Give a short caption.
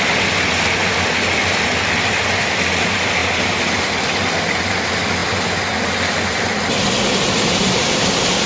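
Shallow stream water rushing over flat rock slabs and small rocky cascades, a steady splashing rush.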